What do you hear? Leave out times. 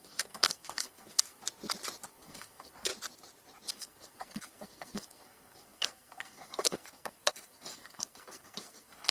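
Blue painter's tape being pulled off the roll, torn and pressed down onto a guitar fretboard between the frets, masking it off for fret polishing: scattered sharp clicks and scratches.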